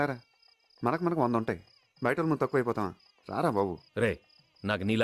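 A man's voice speaking in short, emphatic phrases with brief pauses between them, over a faint, steady, high-pitched background tone.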